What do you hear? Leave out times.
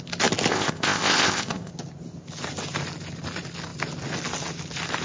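Plastic packaging and bubble wrap crinkling and rustling in the hands as a beaded bracelet is unwrapped.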